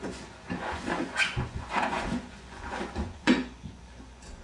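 Handling noises as heavy 50-pound dumbbells are picked up and someone sits onto a padded weight bench: irregular scrapes and knocks, with one sharp knock about three and a half seconds in.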